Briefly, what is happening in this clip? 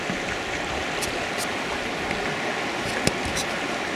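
Steady rush of running stream water, with a few faint clicks.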